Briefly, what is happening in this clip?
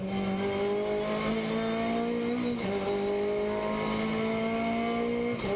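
Renault Clio Cup race car's four-cylinder engine under hard acceleration, heard from inside the cockpit: the revs climb steadily through each gear and drop sharply at every upshift, several times over.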